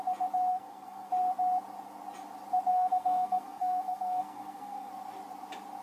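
Audio from the DM2005 ham transceiver's receiver: a Morse code (CW) signal keyed in short and long tones at one mid pitch, over hiss that sits narrowly around the same pitch. The keying stops just under four and a half seconds in, leaving only the hiss, with a faint click near the end.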